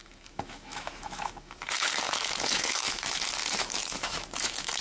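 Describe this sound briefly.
A crinkly red wrapper around a miniature toy crinkles as fingers work it open, in two long spells after a few faint clicks.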